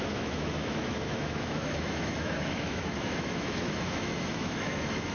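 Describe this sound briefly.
Class 43 HST diesel power car engines running under power as the train pulls out, with the Mk3 coaches rumbling past over the track.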